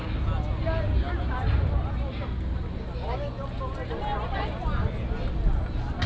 大龍峒保安宮, Taipei City - Walking in the temple
Walking in the temple, Traffic sound, sound of birds